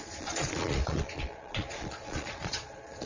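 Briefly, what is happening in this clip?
Small Yorkshire terrier tussling with a house slipper.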